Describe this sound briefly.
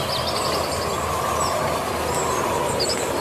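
Outdoor rural ambience: several small birds chirping and singing in short repeated phrases over a steady background noise.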